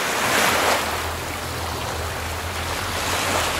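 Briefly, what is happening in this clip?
Small waves washing onto a sandy beach.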